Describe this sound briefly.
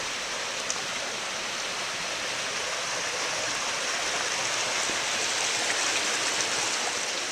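Bandy Creek's shallow water running over rocks and small riffles.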